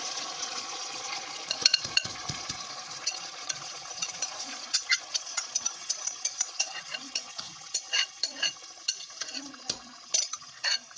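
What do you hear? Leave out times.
Chile sauce sizzling in the hot oil and fried pork as it goes into the pot.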